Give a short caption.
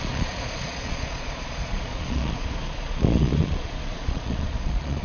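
A First Great Western diesel multiple unit approaches and passes close by on the track beside the platform.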